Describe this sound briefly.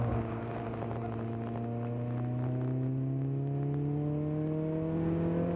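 Citroën Saxo VTS's four-cylinder petrol engine heard from inside the cabin at track speed.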